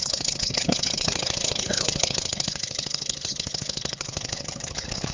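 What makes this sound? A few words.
outboard motor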